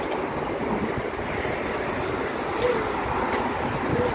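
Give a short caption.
A strong breeze blowing over the microphone: a steady low rushing wind noise.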